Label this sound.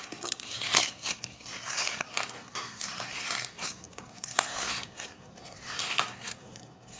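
slime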